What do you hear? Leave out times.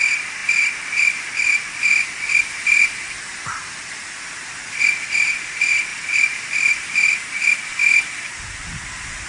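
Steady rain falling.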